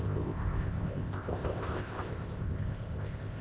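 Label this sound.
ocean waves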